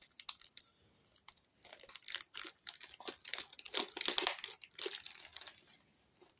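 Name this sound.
plastic sleeve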